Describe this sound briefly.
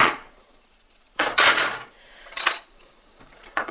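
Thin enclosure-frame rods clattering and knocking against each other and the wooden workbench as they are handled.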